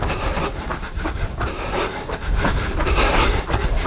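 Rhythmic running footsteps on a paved alley, with a low wind rumble on a body-worn camera microphone.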